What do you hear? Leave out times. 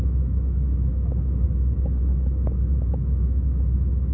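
Airbus A321 cabin noise on descent, heard at a window seat over the wing: a steady low rumble of engine and airflow, with a faint steady whine above it.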